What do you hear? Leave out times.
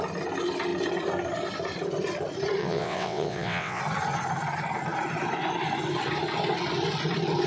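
Motor-driven hammer-mill grinder running steadily as it grinds fermented goat manure.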